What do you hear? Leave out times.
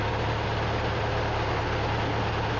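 A truck's engine running steadily at an even speed, with a constant low hum.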